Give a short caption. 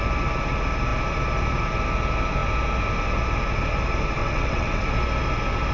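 Helicopter in flight heard from inside the cabin: a steady low rumble of rotor and engine with a thin, constant high whine.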